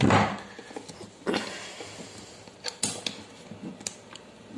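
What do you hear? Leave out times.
A metal drill chuck being handled and fitted onto an electric drill by hand: scattered clicks and knocks of metal parts.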